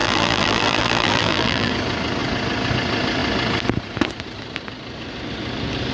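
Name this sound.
car engine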